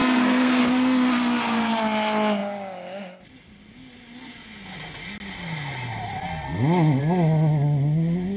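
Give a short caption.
Rally cars passing one after another at full throttle, their engine notes climbing and dropping sharply with each gear change and lift-off, with tyre and gravel noise.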